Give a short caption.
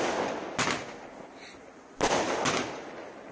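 Consumer firework barrage cake (the Caractacus Potts Spiderman cake) firing shot after shot.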